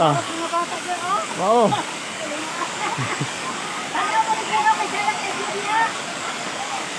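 Waterfall pouring over a rock face into a pool: a steady rush of falling water.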